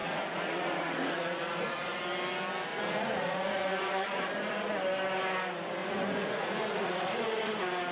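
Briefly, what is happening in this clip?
Yamaha RX-King two-stroke race motorcycles, several at once, revving up and down through the gears as they lap the circuit, their engine notes rising and falling over one another.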